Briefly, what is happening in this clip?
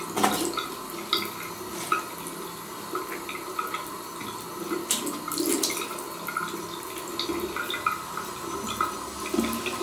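A thin stream of water running from a bidet tap into the ceramic bowl, a steady trickle broken by many irregular small splashes and clicks as a cat paws at the stream and laps from it.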